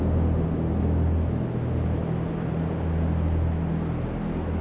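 Steady mechanical drone of a running motor or engine, a low even hum with noise above it, which cuts off suddenly just before the end.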